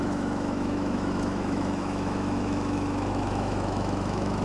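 Self-propelled petrol walk-behind lawn mower, its engine running at a steady speed while it is mowing the lawn.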